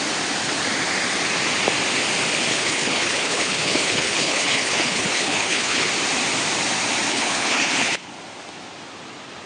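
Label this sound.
waterfall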